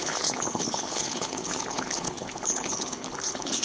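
Thick pav bhaji vegetable gravy bubbling in a nonstick pan, with many small crackling pops, while a wooden spatula stirs and mashes it.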